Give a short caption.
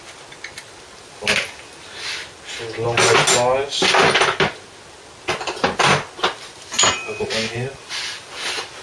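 Metal clicks, scrapes and clinks of hand tools and brake parts as a motorcycle's front brake caliper is taken apart and its pads removed.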